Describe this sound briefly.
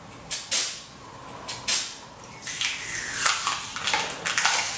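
Short hissing sprays from an aerosol can aimed at a copper-wire coil.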